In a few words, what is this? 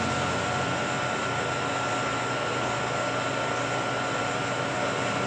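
milling machine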